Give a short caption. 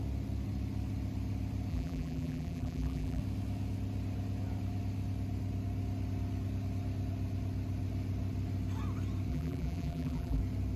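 The two piston engines and propellers of a Britten-Norman Islander heard from inside the cabin, a steady loud drone with a pulsing propeller beat as the aircraft flies its landing approach.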